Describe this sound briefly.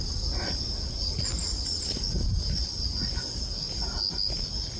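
Steady insect chorus, a continuous high-pitched shrill holding two unchanging pitches. Underneath runs a low rumble with occasional soft knocks.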